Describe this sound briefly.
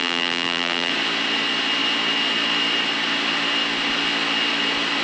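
Countertop blender running steadily with a high whine, blending paper and water into papermaking pulp. The blend is kept short to leave the pulp chunky.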